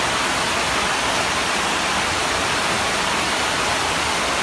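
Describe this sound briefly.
Steady rain falling on foliage: an even, unbroken hiss with no separate drops, thunder or other events standing out.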